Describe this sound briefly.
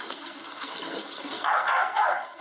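Labrador puppy barking.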